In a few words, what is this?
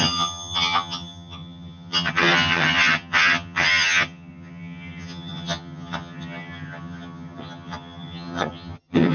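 impact wrench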